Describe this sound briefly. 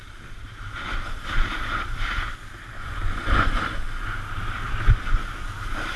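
Wind buffeting the microphone of a helmet-mounted GoPro and skis scraping over hard-packed snow during a fast descent of a steep slope. The rushing and scraping swell and fade unevenly, with a few sharp scrapes.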